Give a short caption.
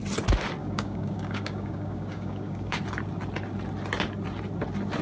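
Clear plastic wrapping around a VHS tape crinkling and crackling as it is handled, with scattered sharp crackles.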